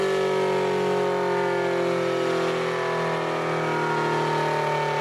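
Electromechanical outdoor warning sirens sounding a loud, steady wail whose pitch slowly falls as the rotor winds down, over a low motor hum. Near the end a higher tone starts to rise again as one siren spins up.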